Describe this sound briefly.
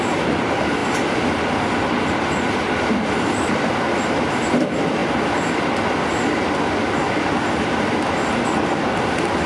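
JR Central 373-series electric train running at speed through a long tunnel, heard from inside the car.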